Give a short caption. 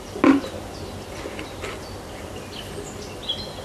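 A few sharp knocks and a heavier thump.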